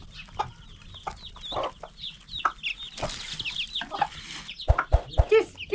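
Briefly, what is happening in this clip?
Flock of hens and chicks clucking and peeping: low hen clucks under many short, high chick peeps.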